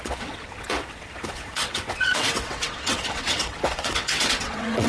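Scattered light clicks and knocks of a metal cooking pot and its lid being handled, with one louder ringing clink a little over two seconds in.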